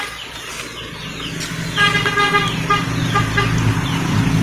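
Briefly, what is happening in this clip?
Chickens clucking in short repeated calls, several times.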